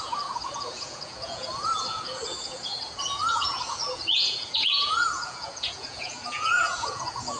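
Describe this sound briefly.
Outdoor nature ambience.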